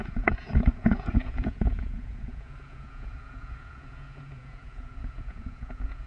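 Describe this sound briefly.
Wind buffeting a camera microphone on a tandem paraglider in flight, in gusty, rumbling bursts.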